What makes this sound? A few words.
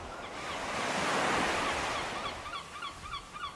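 surf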